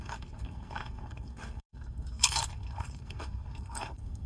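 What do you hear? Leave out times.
Close-miked eating: chewing with a series of sharp, crunchy bites, over a low steady rumble.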